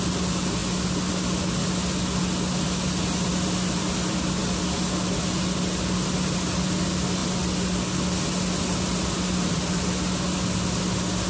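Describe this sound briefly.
Steady mechanical drone of a running motor or fan, with a constant low hum and an even hiss over it, unchanging throughout.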